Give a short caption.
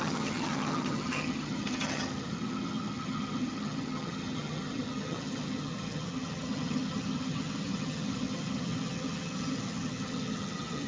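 Steady low roar of a commercial gas wok burner under a black wok of stir-frying vegetables.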